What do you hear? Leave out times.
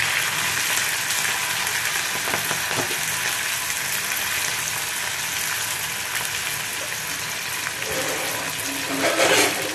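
Chopped onions and green chillies sizzling in hot oil in an aluminium pot, a steady frying hiss.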